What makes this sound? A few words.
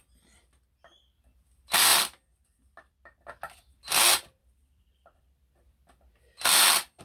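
cordless drill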